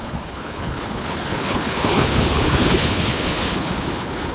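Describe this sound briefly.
Sea waves washing against the rock armour of a breakwater.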